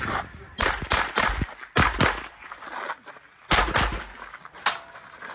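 Competition handgun firing rapid shots, mostly in pairs about a quarter second apart, with pauses of a second or more between the pairs as the shooter engages one target after another.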